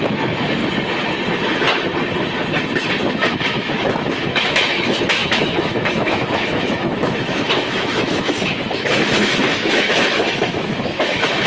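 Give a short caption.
Indian express train's coaches running out of the station, heard from an open coach doorway: a steady loud rumble with the wheels clattering over rail joints and points.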